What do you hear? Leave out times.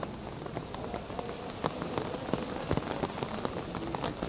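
Heavy rain falling on wet stone paving, a dense hiss with many sharp drop splashes.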